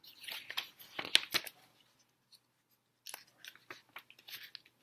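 Paper pages of a picture book being turned by hand, rustling and crackling in two spells of about a second and a half each.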